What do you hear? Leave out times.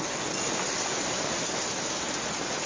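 Hail and heavy rain falling in a cloudburst onto paving stones: a steady, dense hiss of pellets and drops that does not let up.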